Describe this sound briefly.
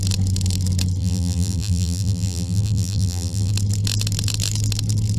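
Scooter engine running at a steady cruise, a constant low drone, with wind buffeting the microphone.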